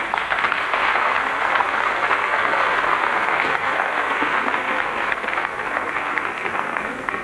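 Hall audience and cast applauding: a burst of clapping that starts suddenly, holds steady, and tails off near the end.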